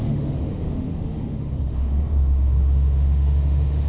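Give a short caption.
Steady low engine and road rumble of a moving vehicle, heard from on board.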